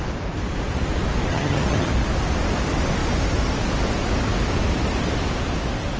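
Athirappilly waterfall in heavy monsoon flow: a loud, steady rushing of falling water with no let-up.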